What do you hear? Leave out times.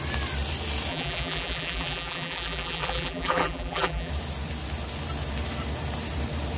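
Food sizzling in hot oil in a frying pan: diced onion and sliced tomato frying.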